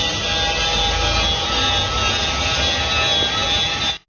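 Angle grinder grinding the steel chassis rail of a VW Kombi, a steady loud racket that holds the whole time. The metal is being ground clean where a new reinforcement plate for the shock absorber mount will be welded.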